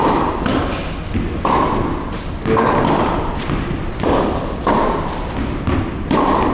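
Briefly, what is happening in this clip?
Tennis balls struck by rackets and bouncing on the court as several players rally: an irregular string of pops and thuds, often overlapping.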